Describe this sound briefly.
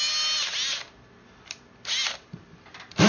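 Cordless hammer drill run with no load in hammer mode.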